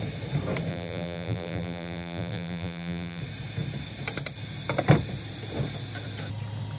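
Glass pot lid clinking as it is lowered back onto a ceramic casserole pot, with a quick triple clink and another tap a little over halfway through. Lighter scattered ticks come before, over a steady hum from the gas stove.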